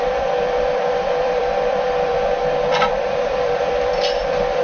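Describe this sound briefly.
Steady hum with a few sharp metallic clicks from a hex key working the adjusting screw of a milling machine's boring head.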